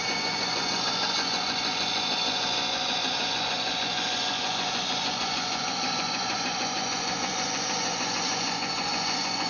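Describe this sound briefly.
Laguna 14BX bandsaw running steadily with a narrow blade cutting a tight curve freehand through 3/4-inch maple, the motor and blade sound blending with the steady sawing of the wood.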